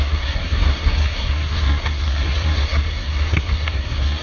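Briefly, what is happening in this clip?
Stallion Centaur 250 Max motorcycle cruising at steady speed: its engine running under a constant low wind rumble on the helmet-mounted microphone.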